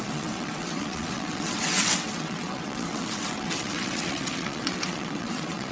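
Steady low hum with a few soft rustles of tissue paper being folded and pressed flat, the clearest about two seconds in.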